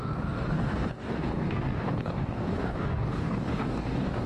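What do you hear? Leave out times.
RC airplane's motor and propeller whining over a steady rush of wind on the onboard camera.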